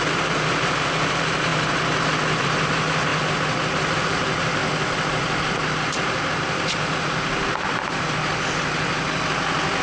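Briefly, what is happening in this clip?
Diesel pickup truck engine idling steadily.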